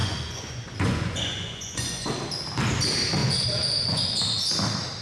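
Sneakers squeaking on a hardwood gym floor in many short high squeaks, with a basketball bouncing, during a basketball game in an echoing hall.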